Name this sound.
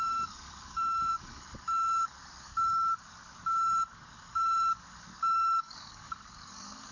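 backup alarm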